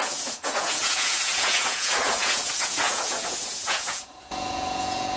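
Compressed-air blow gun hissing in several bursts as it blows sawdust off the saw and bench. It stops abruptly about four seconds in, leaving a quieter steady hum.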